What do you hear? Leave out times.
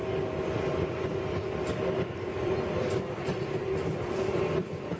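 R188 subway car running through a tunnel into a station, heard from on board: a steady rumble of wheels on rail with a steady whine on top, and a few light clicks along the way.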